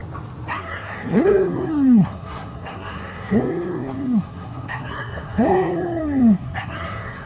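Domestic tabby cat giving long, drawn-out yowling meows, four in all, about two seconds apart, the last starting near the end. Each call rises briefly and then slides down in a long falling wail.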